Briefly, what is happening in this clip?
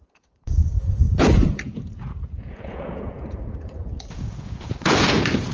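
Firecracker blasts at an aerosol spray-paint can.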